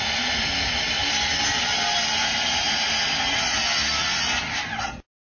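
Cordless reciprocating saw cutting through the end of a pressure-treated wood deck joist, a steady buzzing rasp of blade in timber that cuts off abruptly about five seconds in.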